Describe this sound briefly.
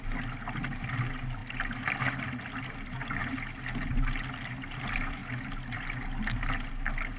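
Water splashing and trickling as a K1 racing kayak is paddled, paddle blades dipping and water running along the hull.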